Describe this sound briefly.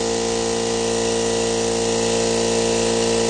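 Central Pneumatic 21-gallon, 2.5 hp air compressor running steadily with an even motor-and-pump hum, building tank pressure. The new reed valves are sealing and the cold start valve is no longer fluttering or leaking.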